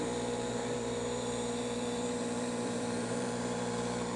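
Stinger refrigerant recovery machine running steadily, a constant mechanical hum at one pitch, as it pulls refrigerant out of the system into a recovery cylinder.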